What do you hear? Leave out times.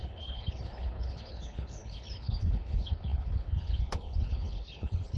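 Small birds chirping and singing throughout, with several irregular low rumbles.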